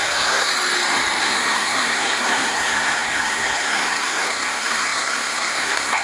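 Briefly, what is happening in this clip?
Angle grinder cutting through a metal pipe clamped in a vise, a loud steady grinding with the motor's pitch wavering as the disc bites.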